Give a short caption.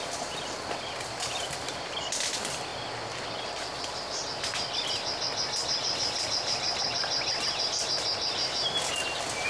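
Forest ambience: scattered short bird calls over a steady hiss, with a few sharp cracks.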